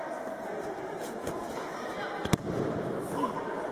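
A single sharp, loud thud-slap of a body hitting the gym mat about two and a half seconds in, over a steady murmur of onlookers' chatter.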